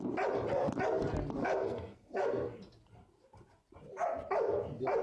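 A dog barking: a quick run of about half a dozen barks, a short pause, then a few more barks near the end.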